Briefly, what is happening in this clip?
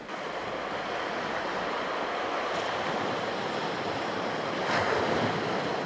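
Ocean surf washing on a rocky shore.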